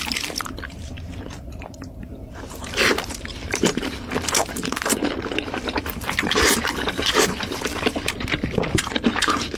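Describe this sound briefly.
Close-miked sounds of eating roast chicken: the meat torn apart by hand, bitten and chewed, as dense runs of small sharp clicks and crackles.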